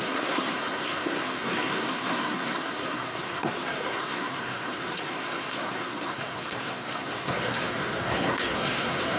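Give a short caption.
Water trickling over rocks.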